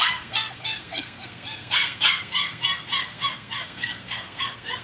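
Puppy yipping in a quick, even run of high, short yips, about four a second, that stops just before the end.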